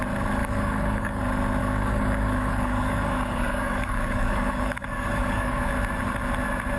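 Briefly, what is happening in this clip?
MTD riding lawn mower's engine running loud and close while the mower drives along a rough dirt trail.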